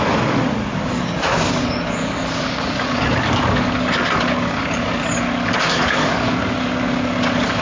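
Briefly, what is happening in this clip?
Diesel engines of Mack garbage trucks with Heil automated side loaders.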